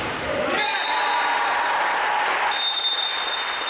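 Voices shouting and cheering in a gym hall during a youth basketball free throw. The cheer swells about a second in and holds for a couple of seconds before easing.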